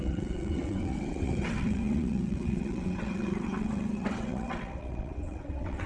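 Steady motor-vehicle engine noise: a low hum with higher whining tones, broken by a few sharp clicks.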